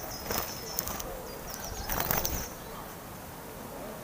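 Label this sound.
songbird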